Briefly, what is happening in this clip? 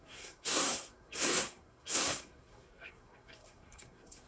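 Instant ramen noodles being slurped in loud bursts, two or three in quick succession several times over, with quieter chewing and wet mouth clicks between.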